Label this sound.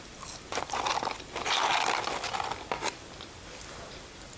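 chewing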